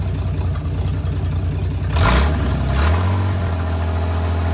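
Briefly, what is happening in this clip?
Hercules six-cylinder engine running at a steady idle.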